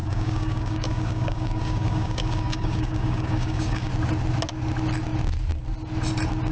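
Bus engine and road noise heard from inside the cabin while riding: a steady low drone with a faint hum, broken by a couple of sharp clicks.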